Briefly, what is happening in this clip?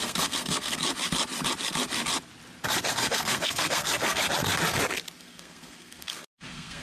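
Hand saw cutting through a dead tree branch in fast, rhythmic back-and-forth strokes.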